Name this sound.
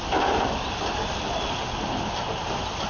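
clicks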